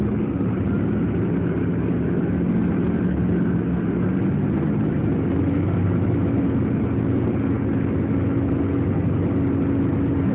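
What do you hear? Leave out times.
Steady riding noise inside a moving transit vehicle: a loud rumble with a low motor hum that steps up and down in pitch a few times, easing a little past the two-thirds mark.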